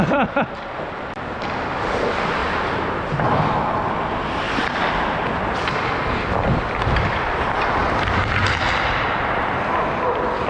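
Steady rushing noise of a skater on the move: wind across a body-worn camera's microphone mixed with skate blades carving and scraping the ice, with a few sharp clacks from sticks and puck.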